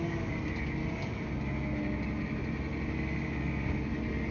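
Farm tractor's diesel engine running steadily, heard from inside the cab, as the tractor pushes into standing sugarcane to flatten it.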